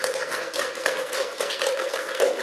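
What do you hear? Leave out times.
Audience applauding.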